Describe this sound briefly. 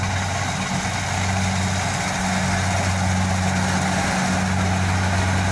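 Kubota rice combine harvester running in the field: its engine and threshing machinery give a steady low drone that wavers a little in strength.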